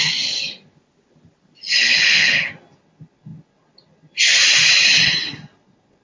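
A woman breathing hard into a close microphone while exerting: three separate breaths about a second long each, the last one the loudest.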